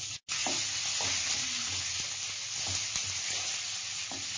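Sliced onions sizzling in hot oil in a kadai with peanuts, stirred with a wooden spatula that knocks lightly against the pan now and then. The sound cuts out for an instant about half a second in.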